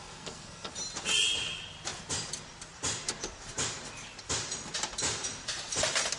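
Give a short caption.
Irregular clicks, knocks and scrapes of a screwdriver working through the inner steel panel of a Maruti Alto's door, metal tool against sheet metal and lock hardware.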